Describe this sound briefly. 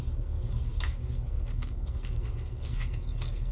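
Paper being handled and rustled, with scattered light crinkles and clicks, over a steady low hum.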